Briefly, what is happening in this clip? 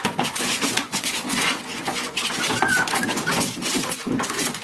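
A litter of Havapom (Havanese × Pomeranian) puppies scuffling and play-fighting, with quick scrabbling and rustling from paws and bodies on the blanket and plastic pool floor.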